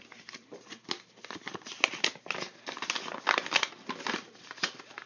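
Paper instruction leaflet being unfolded and handled: a run of irregular crinkles and rustles, denser and louder from about one and a half seconds in.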